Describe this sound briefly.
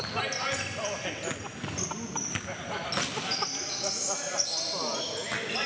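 Basketball game in a gymnasium: the ball bouncing on the hardwood floor, sneakers squeaking, and players' indistinct voices calling out across the court.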